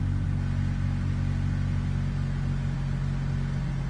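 Honda four-cylinder engine idling steadily, heard from inside the cabin. It is running near the ideal air-fuel ratio, its high-impedance injectors' resistor box bypassed, and no longer lean.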